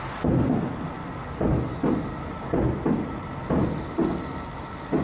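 Aerial firework shells bursting at a distance: a quick series of about ten sharp booms starting about half a second in, each with a short fading echo.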